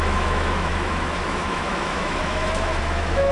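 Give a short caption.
Steady low hum of an Osaka Monorail train standing at a station, heard inside the driver's cab.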